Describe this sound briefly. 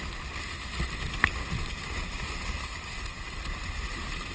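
Dog sled gliding over snow behind a running dog team: a steady rushing hiss of the runners with low wind buffeting on the microphone, swelling briefly a few times.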